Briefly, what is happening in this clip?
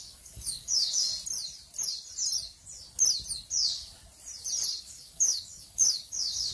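Female white-eyes (pleci) calling.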